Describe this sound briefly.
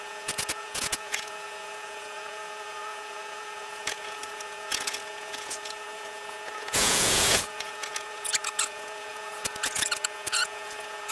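Cordless drill running in three short bursts, driving screws up into the RV's underside, with small clicks and knocks of handling the tool and parts in between.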